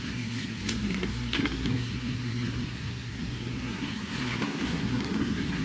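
A steady low motor hum under a rushing noise, with a few light clicks about a second and a second in.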